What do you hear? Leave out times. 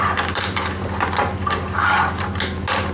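Small electric screwdriver running with a whine whose pitch wavers up and down as it backs out the screws in a die-cast toy car's base.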